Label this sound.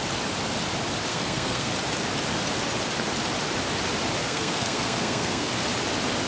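hiss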